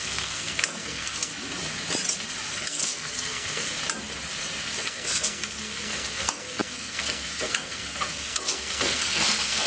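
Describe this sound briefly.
Metal spatula stirring and scraping flattened rice with onions in an iron kadai, over a steady sizzle of frying on a low flame. Short scrapes of the spatula against the pan come again and again.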